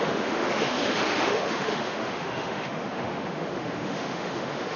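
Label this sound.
crowd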